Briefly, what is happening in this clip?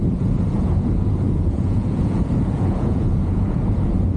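2023 Chevrolet Camaro SS driving at a steady pace: a constant low rumble of its 6.2-litre V8 and road noise, without revving.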